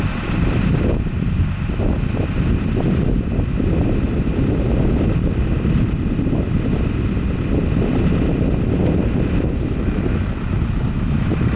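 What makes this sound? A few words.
road roller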